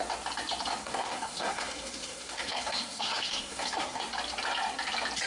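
Funnel cake batter frying in hot oil in a wok: a dense, irregular sizzle and crackle of many small pops as the batter is squeezed into the oil.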